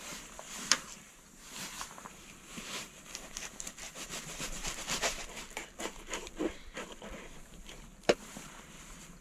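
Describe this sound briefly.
Intermittent handling sounds of filleting a small perch with a knife on a plastic cutting board: scraping and cutting, rustling, and scattered knocks.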